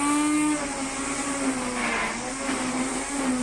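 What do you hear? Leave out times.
Corded electric string trimmer running, its motor whine wavering in pitch as the line cuts weeds and grass.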